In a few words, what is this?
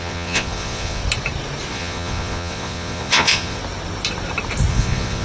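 wrench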